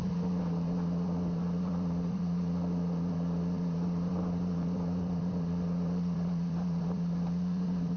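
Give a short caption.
2015 Yamaha MT-09's three-cylinder engine running steadily at cruising speed over a rush of wind noise.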